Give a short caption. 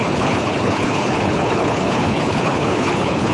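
Egg-processing machine running: a steady, dense clatter of many eggs rolling and knocking against each other along its roller conveyor, over the drone of the machine's drive.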